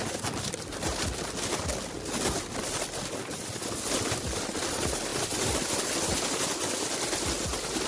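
Wind buffeting the microphone of a mobile phone carried aloft on a kite: a steady rushing noise broken by irregular low thumps as the phone swings in the air.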